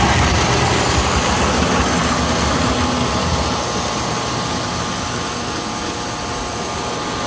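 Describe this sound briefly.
Several Lionel postwar O-gauge electric toy trains running together on three-rail tinplate track.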